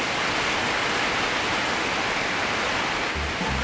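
Heavy rain pouring steadily in strong wind, a dense, even hiss.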